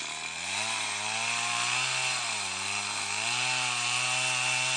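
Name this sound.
chainsaw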